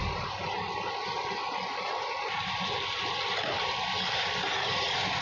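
Thick curry gravy bubbling and sizzling steadily in a pan on the stove, with a single knock a little past halfway.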